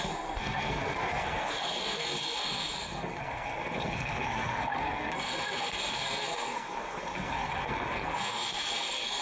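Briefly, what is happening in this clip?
A scuba diver breathing through a regulator underwater.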